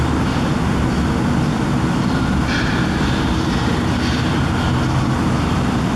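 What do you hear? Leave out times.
Steady low background rumble.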